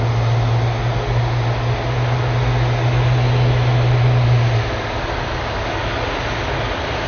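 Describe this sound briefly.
Airport ramp noise around an Airbus A350-900.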